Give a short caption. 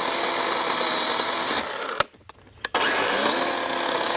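DeWalt DCCS620 12-inch battery chainsaw cutting through a downed log.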